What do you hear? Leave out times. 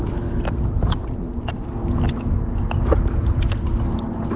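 Irregular small clicks and taps of a fish being handled and unhooked from a sabiki rig with gloved hands, over low wind rumble on the microphone and a faint steady hum.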